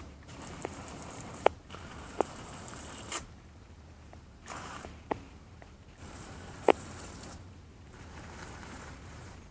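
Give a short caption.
Garden hose spray nozzle sprinkling water over compost in a plastic seed tray, damping it down before sowing.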